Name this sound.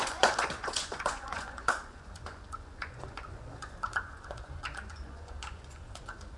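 applause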